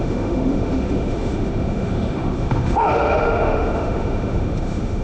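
A single sharp martial-arts shout (kiai) about three seconds in, dying away over about a second in the hall's echo, over a low steady hall background.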